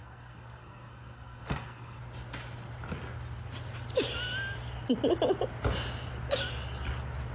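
Dog giving a few short, sharp barks, a quick run of them about halfway through, over a steady low hum.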